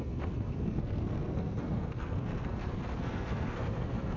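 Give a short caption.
Steady wind buffeting on the microphone of a camera on a moving motorcycle, with the rumble of the ride beneath it.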